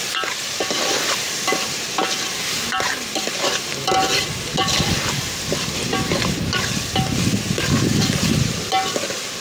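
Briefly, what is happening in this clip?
Peas, tomatoes and onions sizzling steadily in hot oil in a metal pot.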